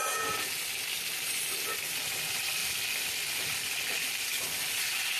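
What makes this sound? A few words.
frying fish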